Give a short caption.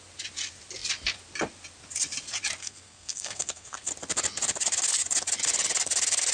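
Close-up dry rubbing and scraping along a thin strand of PET 3D-printer filament handled between fingers and a white pad.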